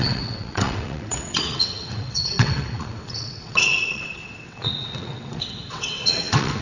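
Basketball bouncing on a hardwood gym floor in irregular thuds, mixed with short high-pitched squeaks of sneakers on the court.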